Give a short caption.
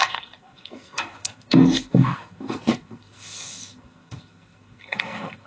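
Hot glue guns being handled on a tabletop: scattered clicks and knocks as they are worked and set down, with cloth being rubbed and pressed flat by hand.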